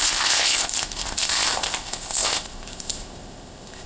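Foil trading-card booster pack wrapper crinkling as it is torn open, for about two and a half seconds, then only faint rustles.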